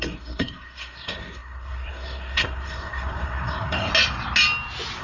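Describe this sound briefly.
Steel tools and car parts being handled and set down during a strut top mount strip-down: scattered light knocks.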